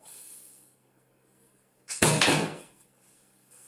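A short soft rustle, then a loud, sudden clunk about two seconds in that dies away within a second: a small weight plate on a loading pin hung from a hand gripper knocking down or being released.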